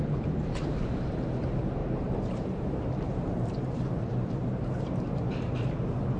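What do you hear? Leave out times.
Boat engine running steadily at low speed, a low even hum, with light splashes and clicks of water now and then.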